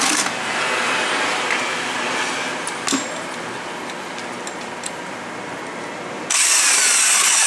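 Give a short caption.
A few light knocks and handling sounds.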